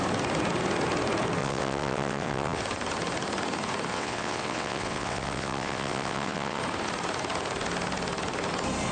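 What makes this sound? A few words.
jet engine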